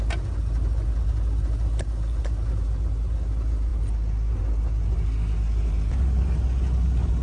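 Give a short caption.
Volkswagen Caribe Mk1's carbureted engine running as the car drives, heard from inside the cabin, with the carburetor partly clogged.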